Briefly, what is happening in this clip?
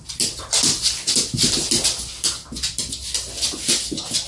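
Crinkling plastic and small clicks from handling a new wristwatch, its protective plastic film being peeled off and its strap being fastened on the wrist; irregular crackles throughout.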